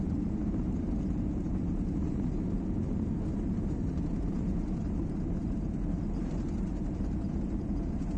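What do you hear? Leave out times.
Inside an airliner cabin during the takeoff roll: the jet engines at takeoff power and the wheels rolling on the runway make a loud, steady low rumble.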